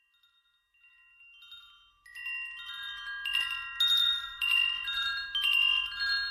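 Wind chimes ringing: a few faint tones at first, then from about one and a half seconds in many overlapping ringing tones struck in quick succession, growing fuller.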